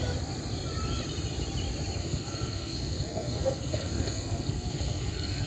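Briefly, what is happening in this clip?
Outdoor rural morning ambience: scattered bird chirps and short trills over a steady high-pitched insect drone, with a low steady rumble underneath.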